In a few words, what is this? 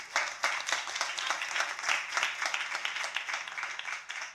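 audience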